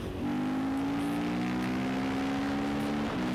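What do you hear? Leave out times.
KTM 450 EXC's single-cylinder four-stroke engine running under throttle while riding.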